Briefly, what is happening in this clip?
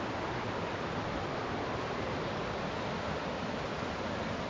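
Mountain river rushing over boulders in a small cascade: a steady, even rush of white water.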